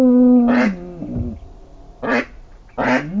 While a hen mallard guards her ducklings in the middle of my pond 2 cats argue. They might have been responsible for the losses to the brood over this week.